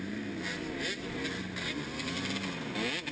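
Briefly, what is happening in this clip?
Yamaha dirt bike engine revving up and down over and over as it is ridden hard on a muddy race trail.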